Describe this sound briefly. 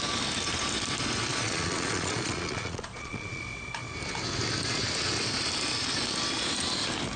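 LEGO train rolling through a Brick Tracks R104 plastic switch, wheels running on the plastic rails with a rattle of small clicks over the joints and a thin steady whine.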